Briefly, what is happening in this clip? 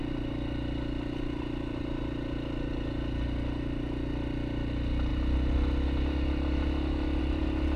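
Yamaha XT250's single-cylinder four-stroke engine running steadily while the bike rides along a dirt road.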